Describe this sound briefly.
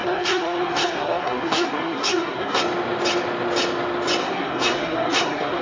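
Horizontal boring mill running a fly cutter, with a steady gear and motor hum.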